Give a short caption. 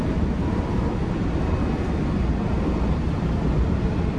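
Steady running noise of a WMATA Metrorail Breda 3000-series railcar in motion, heard from inside the car: a continuous low rumble of wheels on track with no distinct events.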